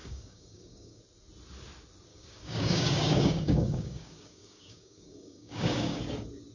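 A paper-covered sliding door at a tea room's host entrance is slid open in its wooden track. It makes a rushing slide about two and a half seconds in that lasts just over a second. A shorter, quieter sliding sound follows about three seconds later.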